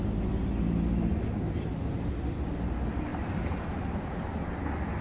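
Cars driving through a city intersection: a steady rumble of engines and tyre noise, with an engine hum standing out in the first second or so.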